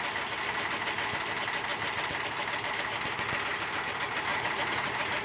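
Crane engine running steadily, with its freshly repaired water pump (new bearings and mechanical seal) turning on the belt drive. A steady high whine sits over the engine's fast, even beat.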